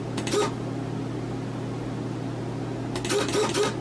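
SG90 micro servo point motor whirring briefly as it drives the points' tie bar through a wire, once about half a second in and three times in quick succession near the end, over a steady low electrical hum.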